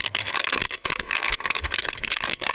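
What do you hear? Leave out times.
Dense, continuous rattling and knocking from a GoPro camera strapped to a running dog, jostled with every stride, over a steady rushing noise.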